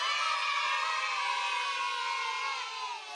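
A crowd of children cheering and shouting together. It starts abruptly about a third of half a second in and fades away at the end.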